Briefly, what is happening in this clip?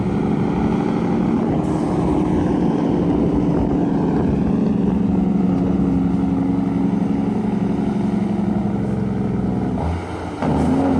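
Diesel dump truck labouring up a steep grade.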